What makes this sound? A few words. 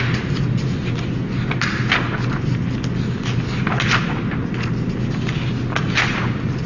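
page turning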